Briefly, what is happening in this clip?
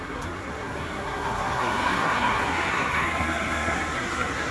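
Road traffic: cars driving past in a steady stream.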